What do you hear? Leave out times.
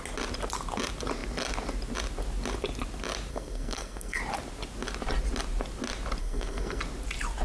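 Close-miked biting and chewing of a chocolate-coated vanilla ice cream bar: the hard chocolate shell cracks and crunches, mixed with wet chewing and small mouth clicks.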